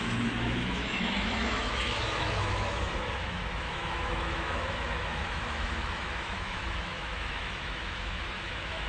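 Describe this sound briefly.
Steady low rumble of road traffic.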